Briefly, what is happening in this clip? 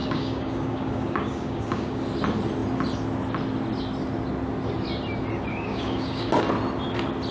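Birds chirping now and then over a steady low hum.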